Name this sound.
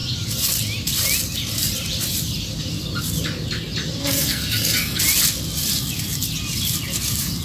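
chicken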